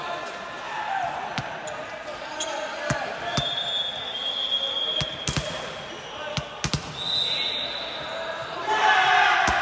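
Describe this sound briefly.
A volleyball striking a hard sports-hall floor and being hit: a scatter of sharp thumps, some in quick pairs, that echo in the large hall.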